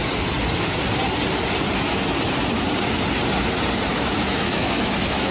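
Waterfall: falling water rushing in a loud, even, unbroken noise.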